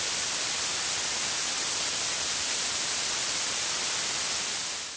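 Steady white-noise static hiss, strongest in the high end, that fades out quickly just before the end and drops to silence.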